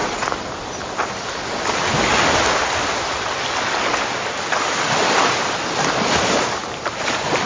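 Small sea waves washing over a rocky shore, the wash swelling and falling every few seconds.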